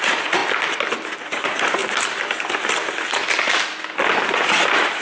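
Brown paper takeaway bag crinkling and rustling as hands grip and pull at its taped-shut top: a dense run of small crackles that grows busier near the end.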